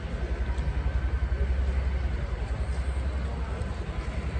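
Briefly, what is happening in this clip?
Steady low rumble of a large exhibition hall's background noise, swelling and sagging, with distant voices.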